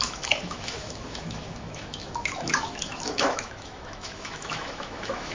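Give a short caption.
Bathwater splashing and dripping as someone washes in a bathtub.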